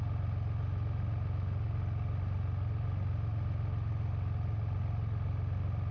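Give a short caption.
Steady low drone of an idling engine that does not change in pitch or level.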